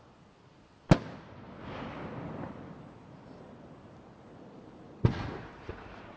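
Aerial fireworks shells going off: two sharp booms about four seconds apart, each followed by a rumbling tail, with a smaller pop just after the second.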